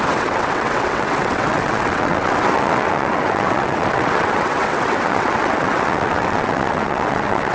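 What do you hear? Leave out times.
Steady rush of wind over a helmet-mounted camera on a motorcycle moving at road speed, a loud even hiss that covers any engine sound.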